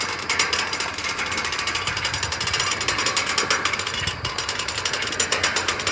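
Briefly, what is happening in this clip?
Manual hand winch turned by workers pushing its bar around, its ratchet pawl clicking rapidly and steadily as it hoists tower steel.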